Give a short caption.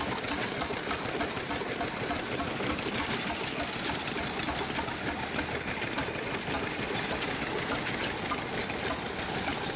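Antique engine running with a dense, rapid, steady clatter.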